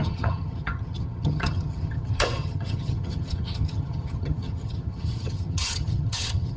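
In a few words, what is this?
ratchet wrench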